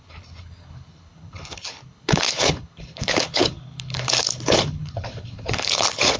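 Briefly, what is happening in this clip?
Slime being squeezed and worked in the hands, giving crunchy crackles.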